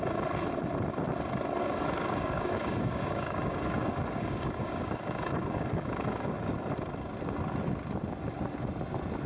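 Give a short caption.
Helicopter lifting off and climbing away: a steady turbine whine over the rapid chop of the rotor blades.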